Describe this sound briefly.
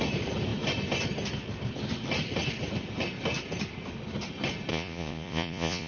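Passenger train of LHB coaches rolling past close by, its wheels clacking over rail joints in a quick, uneven patter over a steady rumble; the train is slowing for a halt.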